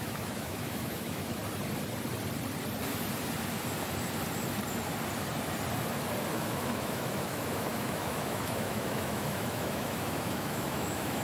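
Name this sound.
stream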